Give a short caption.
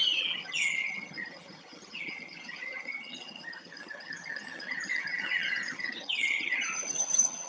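Animal calls: many short, high chirps or squeals, each falling quickly in pitch, overlapping almost without pause.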